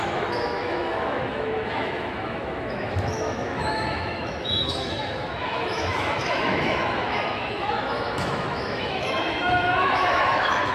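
Volleyball rally on a gym floor: sneakers squeaking in short high chirps, the ball being struck, and players' and spectators' voices, all echoing through the large hall. The voices rise near the end.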